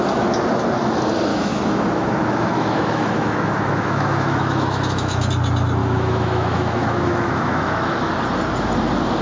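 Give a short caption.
Road traffic passing steadily close by, with vehicles going by one after another.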